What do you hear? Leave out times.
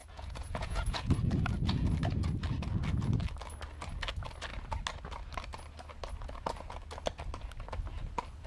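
Hoofbeats of a bay racking horse moving off under saddle on a gravel drive, a quick, steady run of sharp clip-clops.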